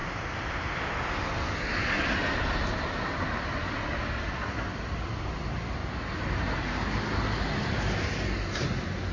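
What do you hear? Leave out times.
Road traffic noise: a steady low rumble.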